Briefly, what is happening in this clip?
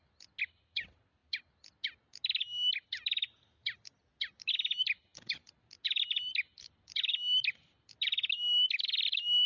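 Prenjak calling rapidly and almost without pause.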